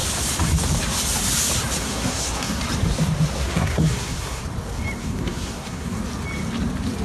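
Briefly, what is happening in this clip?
Puppies scampering on wooden deck boards around a fabric play tunnel: paws pattering on the boards and brushing the tunnel, with a few soft thumps.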